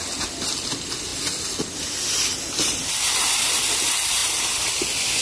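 A rustling hiss with scattered crisp crackles, growing louder about two seconds in.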